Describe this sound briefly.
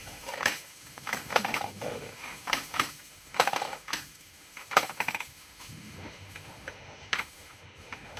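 Small plastic balls dropping into and rolling down a stacked plastic spiral ball-drop tower toy, giving rapid, irregular clicks and rattles as they strike the tiers and drop through the holes.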